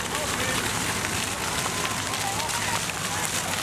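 Splash-pad fountain jets spraying up from the pavement and spattering back down onto the wet paving, a steady hiss of falling water.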